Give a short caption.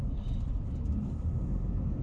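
Cabin noise inside a moving coach bus: a steady, low rumble of engine and road noise.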